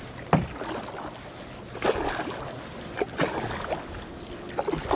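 Kayak paddle strokes: the blades dipping and pulling through the water with a splash about every one and a half seconds, over a steady rush of water and wind.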